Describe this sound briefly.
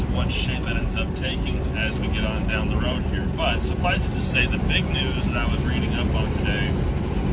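A man talking over the steady low drone of a semi-truck's engine and road noise inside the moving cab.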